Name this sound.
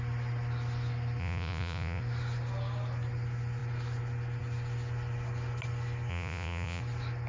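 hum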